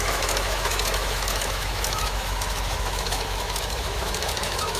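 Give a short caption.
LGB garden-scale model train running along the track: the locomotive's electric motor whirs and the wheels click over the rails.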